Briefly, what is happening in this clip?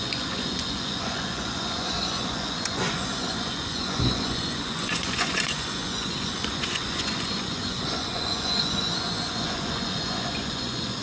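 Electric-driven hydraulic pump of a scale RC CAT excavator running with a steady hiss and high whine, its load stepping up and down a couple of times as the valves work the arm. Scattered clicks and scrapes come from the bucket digging into hard dirt and gravel.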